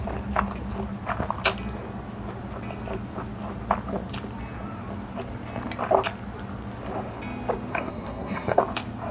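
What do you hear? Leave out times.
Close-up eating sounds of Samyang 2x spicy fire noodles being slurped and chewed: wet mouth smacks and short clicks come at irregular intervals throughout.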